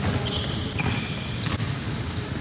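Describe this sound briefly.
Basketball game play on an indoor court: a ball bouncing and several short, high sneaker squeaks, over a steady background of the hall.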